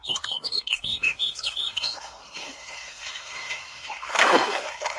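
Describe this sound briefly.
A small bird chirps several times in quick succession.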